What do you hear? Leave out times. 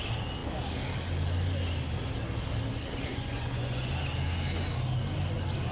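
Small electric RC touring cars (M-chassis, 21.5-turn brushless motors) racing: a high motor and gear whine that comes and goes as cars pass, over a steady low hum.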